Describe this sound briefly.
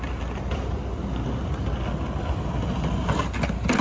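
Skateboards rolling over stone paving with a steady rumble. Several sharp clacks and impacts are spread through it: boards popping, landing and slapping down during tricks.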